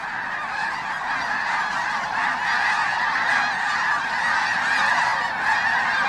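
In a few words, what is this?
goose flock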